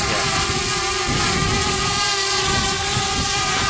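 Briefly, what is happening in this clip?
DJI Mavic Air quadcopter hovering overhead, its propellers giving a steady multi-toned whine.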